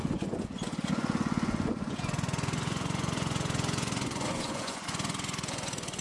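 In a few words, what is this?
go-kart engine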